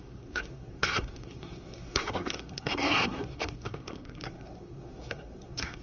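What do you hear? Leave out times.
Plastic fork stirring and scraping through microwave poutine fries in a plastic tray.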